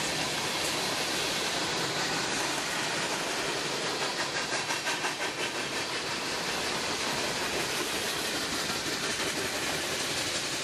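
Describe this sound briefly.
Freight cars rolling past close by.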